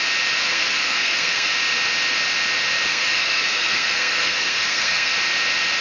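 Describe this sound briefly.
ORTUR Laser Master 3 laser head running its fan: a steady whirring hiss with a thin, constant high whine.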